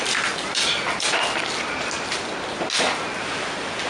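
Fresh basil leaves being torn by hand: faint rustling with a few soft, short crackles, the sharpest a little before the end.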